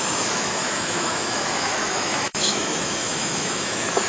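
Steady background hiss and hum of a store aisle, cut off for a moment just past halfway. A faint tap about four seconds in, as a boxed action figure is handled.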